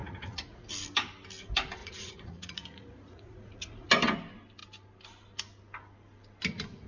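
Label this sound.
air ratchet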